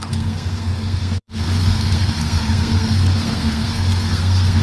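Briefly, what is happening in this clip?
Tomato wedges, green chillies and garlic sizzling in hot oil in a non-stick kadai while a spatula stirs them.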